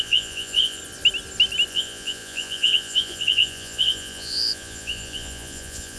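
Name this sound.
chirping animal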